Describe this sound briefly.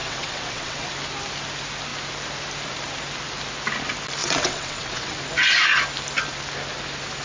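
Metal spatula scraping grilled eggplant halves off a pan and setting them onto a glazed ceramic plate: a handful of short, scattered scrapes and light clinks.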